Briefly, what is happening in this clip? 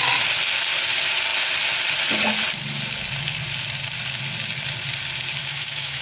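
Chopped onions and tomatoes sizzling in hot oil in a kadhai, stirred and scraped with a spatula.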